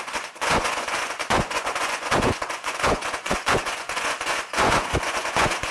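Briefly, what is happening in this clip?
Firecrackers going off in a loud, rapid, unbroken run of bangs.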